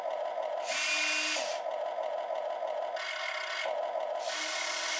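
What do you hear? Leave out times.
Huina FM 1580 RC excavator's sound module playing a steady, buzzing simulated engine drone through its small speaker.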